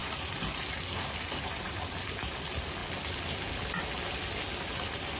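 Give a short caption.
Shrimp sizzling in a sauce in a wok, a steady hiss throughout.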